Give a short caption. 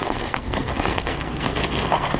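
Clear plastic bag crinkling and rustling as a new alternator is worked out of it by gloved hands, with irregular crackles and a few sharper snaps.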